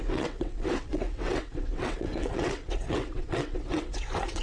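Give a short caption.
Refrozen matcha shaved ice being bitten and chewed.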